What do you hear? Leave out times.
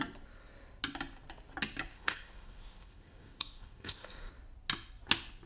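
Metal wrench working a double-nutted mounting stud out of a plastic tail light housing: irregular sharp metal clicks and light scrapes of wrench and nuts, with a short ring after some clicks.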